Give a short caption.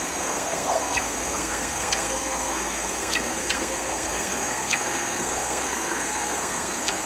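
Countryside ambience.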